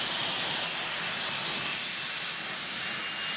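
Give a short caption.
Taxiing jet fighters, among them an F-35A with its single F135 turbofan: the engines' high whine at low power, several whistling tones that drift up and down in pitch over a steady rush.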